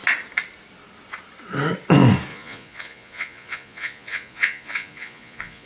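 Small sharp clicks and ticks of a screwdriver and small metal and plastic parts being handled during disassembly of a DSLR camera, with one louder scrape that falls in pitch about one and a half seconds in.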